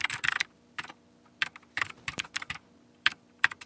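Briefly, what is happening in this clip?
Typing on a computer keyboard.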